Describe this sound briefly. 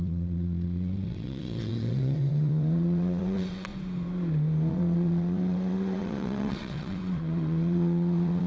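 Mitsubishi Lancer Evolution VIII FQ-340's turbocharged 2.0-litre four-cylinder engine, tuned to about 420 bhp, heard from inside the car. It pulls up through the gears, its note rising and dropping at each of two gear changes.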